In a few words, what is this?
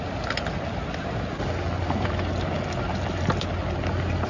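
pouring water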